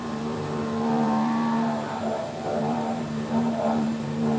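CNC milling machine cutting a billet aluminum cylinder head under flood coolant: a steady pitched machining drone of spindle and cutter, wavering slightly as the tool moves through the cut.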